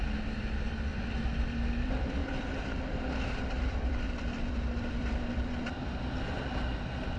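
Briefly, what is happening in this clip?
Ski-Doo snowmobile engine and track running under the rider.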